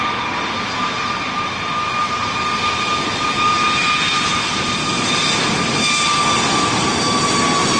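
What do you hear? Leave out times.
Boeing 737 turbofan engines spooling up for takeoff.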